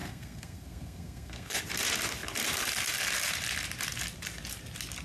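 Sheets of paper crinkling and rustling as potatoes are wrapped in them one at a time, starting after a quiet second and a half and lasting about three seconds.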